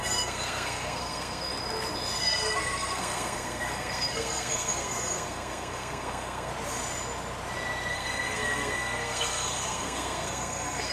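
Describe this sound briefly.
R62A subway train rolling slowly through the yard, its wheels giving off short, scattered high-pitched squeals over a steady low rumble. This is wheel squeal on curved yard track.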